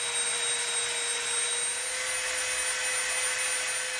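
Dremel rotary tool running at steady high speed, grinding the edge of a small EVA foam disc round: an even motor whine over a constant hiss.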